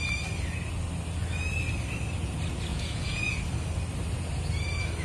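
A bird calling over and over, one short high call about every second and a half, over a steady low hum.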